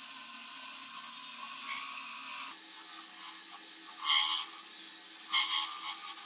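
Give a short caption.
Wood lathe spinning a wooden handle while a hand-held tool scrapes against the turning wood, exposing fresh wood.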